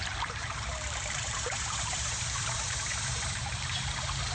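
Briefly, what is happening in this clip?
Shallow creek water running steadily through a concrete culvert, a continuous babble with small splashes over a low rumble.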